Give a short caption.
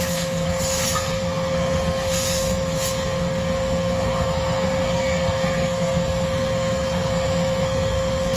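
Computer-controlled panel saw running in automatic mode, a steady loud machine roar with a constant whine and the rush of air through its dust extraction.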